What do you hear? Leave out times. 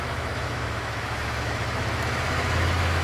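Hyundai dump truck's diesel engine running at raised revs to drive the hydraulic hoist as the loaded tipper bed rises and the wet soil slides out.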